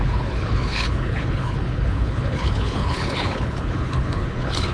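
Fillet knife drawn through a fish fillet in a few short scraping strokes, about a second in, a little after three seconds and near the end, over a steady low rumble.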